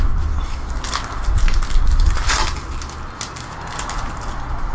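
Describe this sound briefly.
A foil Upper Deck Champ's hockey card pack wrapper crinkling and tearing as it is ripped open by hand, with trading cards being flipped. The sound is a run of irregular crackles and clicks with soft handling knocks.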